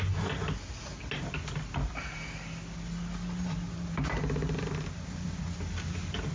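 Metal clinks and knocks of a transfer case's input shaft, sprocket and drive chain being worked loose and lifted out of the case half, the loudest knock a little before four seconds in. A steady low hum runs underneath from about two and a half seconds in.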